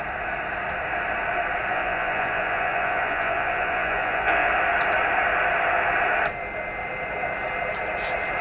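Amateur radio transceiver's speaker giving steady receiver hiss: a satellite downlink with no voice on it. The hiss gets louder for about two seconds midway, then drops, and a faint steady whistle of a carrier comes in.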